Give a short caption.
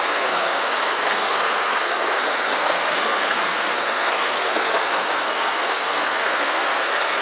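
Mountain stream rushing over rocks in shallow rapids, a steady rush of water.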